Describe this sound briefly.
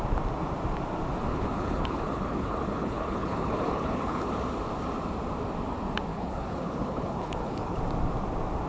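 Steady rushing of wind and breaking surf on the shore.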